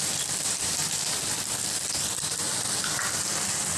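Onion-tomato masala sizzling steadily in a frying pan, with faint scattered crackles and two slightly sharper ticks about three seconds in.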